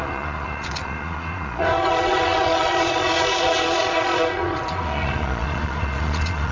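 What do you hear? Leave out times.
Diesel locomotive air horn sounding a short blast.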